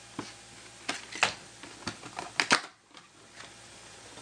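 Cardboard packaging being opened by hand: a taped seal peeling and a paperboard box flap tearing open, a run of sharp crackles and snaps over the first three seconds or so.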